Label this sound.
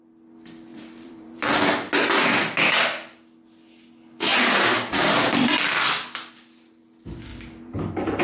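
packing tape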